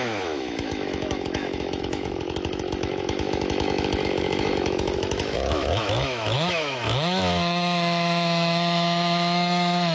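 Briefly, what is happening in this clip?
Stihl chainsaw at full throttle cutting through a pine log, its engine note held high and sagging slightly as the bar bites.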